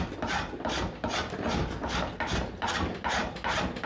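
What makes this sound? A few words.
hand plane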